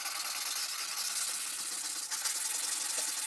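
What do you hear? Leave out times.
Oiled abrasive scrubbed back and forth over the rusted steel blade of an antique Atkins saw, scouring off rust.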